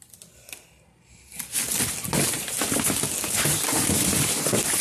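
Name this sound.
impacts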